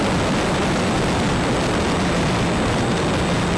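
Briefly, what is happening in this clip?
Loud, steady rush of propeller wash and air over the airframe, with the thin whine of the electric motor wavering in pitch, picked up by a camera inside the cockpit of an E-flite PT-17 Stearman radio-controlled biplane.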